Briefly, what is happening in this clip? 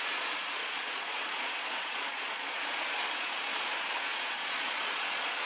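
Handheld hair dryer running steadily, blowing air over a wet dog's coat.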